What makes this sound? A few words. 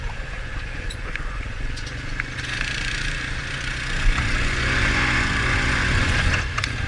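ATV engine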